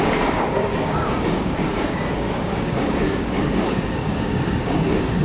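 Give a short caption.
Kawasaki C151 metro train pulling into an elevated station platform.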